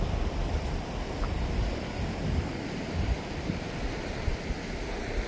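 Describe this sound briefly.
River water running steadily, a continuous rushing, with uneven low rumbling from wind on the microphone.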